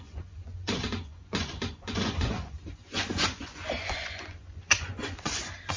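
Rummaging and handling of objects: irregular light knocks, taps and rustles as things are moved about, with one sharper knock about five seconds in.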